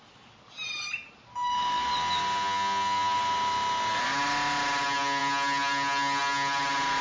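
Electric motor of an RC airplane-to-boat conversion spinning its propeller as the craft drives across the pool: a steady buzzing whine that starts suddenly, rises in pitch as the throttle opens, and shifts pitch again partway through. A short blip is heard just before it starts.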